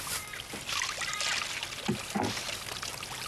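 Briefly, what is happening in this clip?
Rustling and crackling in long grass on a lakeside bank, with a few short chirps.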